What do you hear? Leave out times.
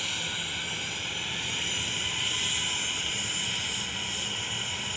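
Twin jet engines of an Air India Express Boeing 737 running at low power.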